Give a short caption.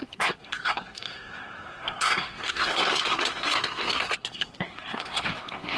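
Close-up chewing of crunchy Hot Cheetos: several loud bouts of crisp crunching, with quieter chewing between them.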